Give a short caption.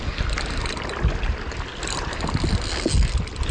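Wind buffeting the microphone over water sloshing against the rocks, with scattered short knocks and rubbing from hands working the rod and spinning reel while a hooked fish is played.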